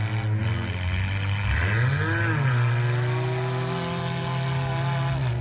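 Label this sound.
car engine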